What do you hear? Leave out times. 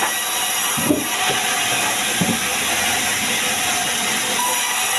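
Sawmill band saw running and cutting lengthwise through a sengon log: a steady, loud hiss of the blade in the wood.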